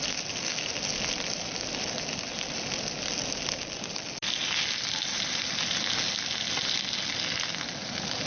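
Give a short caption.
Assorted fish pan-frying in oil on a round griddle pan, with a steady sizzle and fine crackles of spitting oil.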